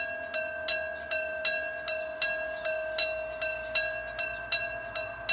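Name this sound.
level crossing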